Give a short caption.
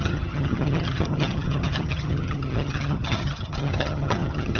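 Wind buffeting a GoPro's microphone as a mountain bike rolls fast down a dirt and gravel trail, with a steady rush of tyre noise and frequent sharp clicks and rattles from the bike over the rough ground.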